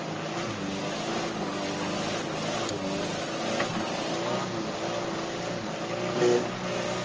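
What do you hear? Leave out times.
Suzuki Vitara's engine labouring up a steep off-road hillclimb, its revs rising and falling.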